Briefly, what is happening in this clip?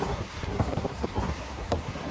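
Strong gusty wind buffeting the microphone over lake waves breaking and washing on a rocky shore.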